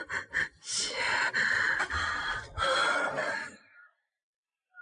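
A woman gasping and crying out in a string of breathy, strained outbursts lasting about four seconds.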